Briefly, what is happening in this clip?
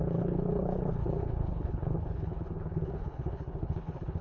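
Small motorcycle engine running under way with road and wind noise.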